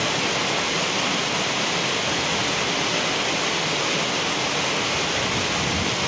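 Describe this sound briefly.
Heavy rain pouring onto wet asphalt: a steady, dense hiss of drops splashing on the flooded road surface.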